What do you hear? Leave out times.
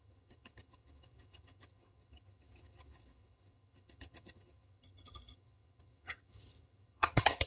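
Wire whisk stirring dry flour in a glass bowl, a run of soft, quick ticks and scratches.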